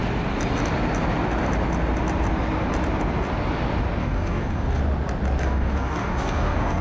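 Steady city street traffic noise heard from a moving scooter, with a heavy low rumble. A faint engine whine rises in pitch from about six and a half seconds in.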